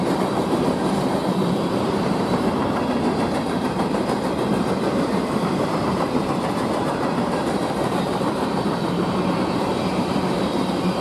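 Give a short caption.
A freight train's tank cars and covered hoppers rolling past close by: a steady loud rumble of steel wheels on rail with a rhythmic clickety-clack as the trucks cross the rail joints.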